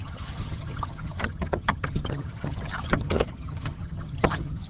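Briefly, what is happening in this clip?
Fishing net being paid out over the gunwale of a small wooden outrigger canoe: many short knocks and clicks as the mesh and its floats drag across the hull, over water lapping and a steady rumble of wind on the microphone. The net is being set to be left in the water and hauled the next day.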